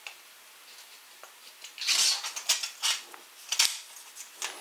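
Handling noise from long whip antennas being picked up and fitted: rustling and small clicks from about two seconds in, with one sharp knock nearly four seconds in.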